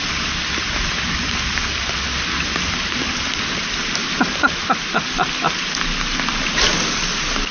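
Steady summer rain pattering on the river surface and kayak. About halfway through, a quick run of about six short notes, each falling in pitch, sounds over it.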